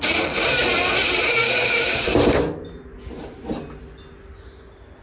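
Cordless drill-driver running for about three seconds, driving a screw out of the wooden rafter that holds the light fixture, with a sharp knock as it stops. A few faint clicks follow.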